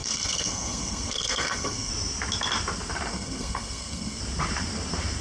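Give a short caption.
Insects chirring steadily and high-pitched.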